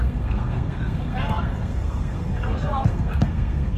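Football players calling out to each other across the pitch, with the sharp thud of a football being kicked about three seconds in, over a steady low rumble.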